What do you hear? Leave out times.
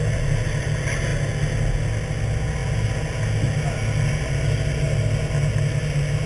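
Fishing boat's engine idling: a steady low rumble.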